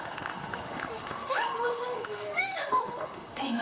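Amplified stage-show voices over outdoor loudspeakers, with wide, swooping pitch, about halfway through.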